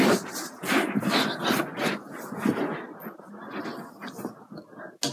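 Rustling and handling noise close to the microphone as scooter parts are handled, with a few light clicks near the end.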